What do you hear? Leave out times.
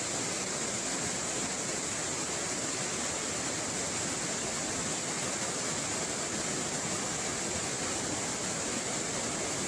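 Waterfall in flood.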